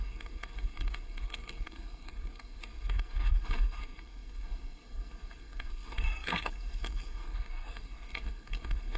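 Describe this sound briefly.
Mountain bike rolling down a rough dirt trail, heard from a camera on the rider: a steady low rumble of wind and ground on the microphone with light rattling from the bike.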